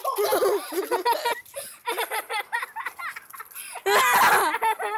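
Children laughing and giggling in repeated bursts, the loudest about four seconds in.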